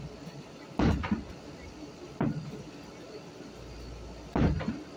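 Aerial firework shells bursting: three sharp booms, about a second in, near the middle and near the end, each fading off over a fraction of a second.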